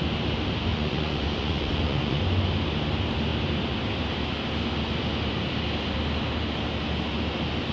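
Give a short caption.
Steady downtown city ambience: a constant wash of distant traffic noise with a low, unbroken hum underneath.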